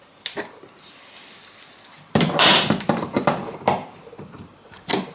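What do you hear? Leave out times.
Adjustable spanner clicking and scraping on a brass tap cartridge as it is tightened into a kitchen mixer tap.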